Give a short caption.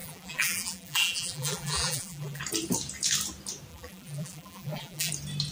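Close-miked wet chewing and mouth smacking of a person eating chicken biryani by hand, heard as short, irregular smacks and clicks.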